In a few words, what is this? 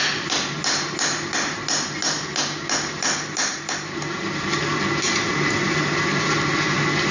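hammer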